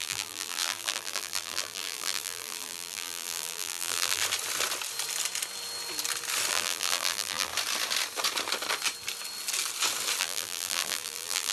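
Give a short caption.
Bagless upright vacuum cleaner running over carpet with its brushroll, sucking up a pile of crunchy debris. The bits clatter and rattle up through it in quick clicks over a steady motor hum.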